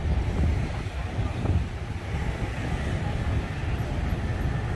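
City street traffic running past as a steady rumble, with wind buffeting the microphone.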